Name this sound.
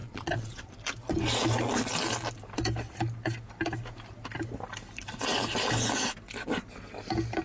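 eating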